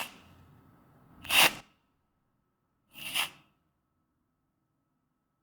Sound effects > Objects / House appliances
Serving Strawberries and Whipped Cream and Eating from the Cup 1
Someone fills a dessert cup with strawberries, then tops it off with whipped cream from a can and then proceeds to eat straight from the cup, making animalistic noises.
Cream, Eating, Gastronomy, Whipped